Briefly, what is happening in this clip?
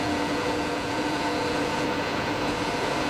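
HXE-17DST intermediate copper wire drawing machine running: a steady mechanical hum with several constant whining tones from its motor and drive.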